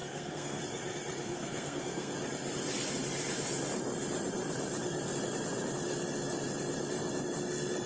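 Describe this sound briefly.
Honda sport motorcycle's engine running at cruising speed, with wind rushing over the microphone.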